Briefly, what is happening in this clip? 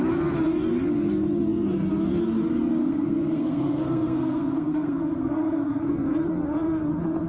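Several autograss special racing buggies lapping a dirt oval, their engines revving hard. The overlapping engine notes rise and fall in pitch without a break as the cars accelerate, lift and pass.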